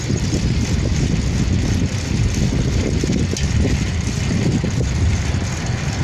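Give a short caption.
Wind buffeting the microphone of a moving rider, a steady low rumble.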